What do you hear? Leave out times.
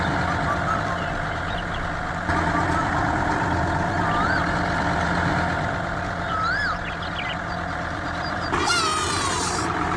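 Truck engine running steadily, with horn toots.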